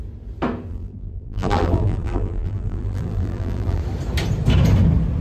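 Glass-panelled sliding car doors of a 1991 Lifton elevator modernised by Otis open on arrival: a sharp click about half a second in, then the doors slide open about one and a half seconds in, and a steady background hiss follows. A few sharp clicks or knocks come near the end.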